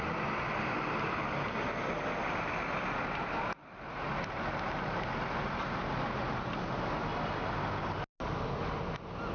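Diesel engine of an intercity coach running as it pulls away, over steady traffic noise. The sound dips sharply once a little before four seconds in and cuts out for an instant about eight seconds in.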